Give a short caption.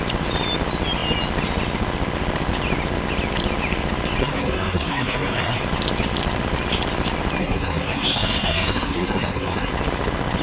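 Cat chewing on a rabbit carcass: soft, irregular clicks and crunches. Small birds chirp now and then in the background over a steady hiss and faint hum.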